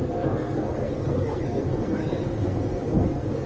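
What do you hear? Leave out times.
Steady road and engine noise of a moving vehicle, with indistinct voices in the background.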